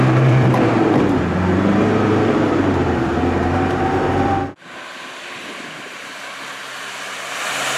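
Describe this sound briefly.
1987 Mercedes G-Wagen 240GD's four-cylinder diesel engine accelerating, its pitch climbing and dropping back as the manual gearbox is shifted. The sound is cut together from several short clips that break off suddenly, some carrying mostly a rushing road and wind noise.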